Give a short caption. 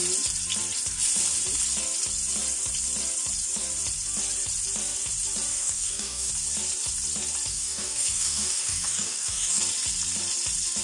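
Fish balls frying in hot oil in a wok, sizzling steadily.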